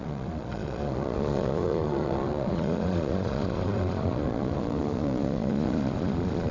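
An engine running with a steady hum, growing louder about half a second in and then holding.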